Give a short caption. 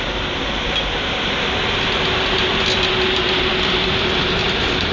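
Passenger coaches of an express train hauled by a ČD class 150 electric locomotive rolling past slowly as it departs.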